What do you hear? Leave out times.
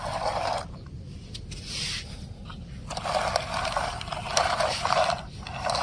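Plastic wheels of a toy train and its trailer scraping and crunching through loose sand as it is pushed by hand, in several short stretches with pauses between.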